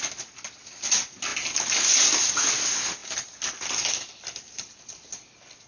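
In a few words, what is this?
wrapping paper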